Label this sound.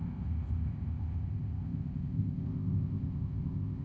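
motorcycle engine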